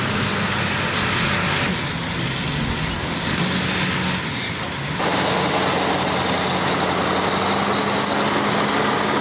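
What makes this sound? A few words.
truck engine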